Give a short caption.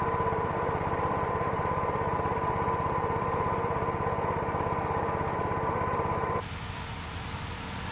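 The small engine of a homemade garden tractor runs steadily under load as the tractor pulls a two-bottom plow through garden soil.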